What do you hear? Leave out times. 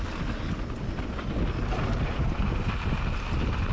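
Wind buffeting the microphone of a GoPro on a mountain biker descending a trail at speed.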